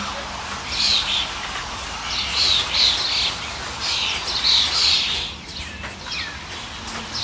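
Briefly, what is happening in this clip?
Birds chirping and calling.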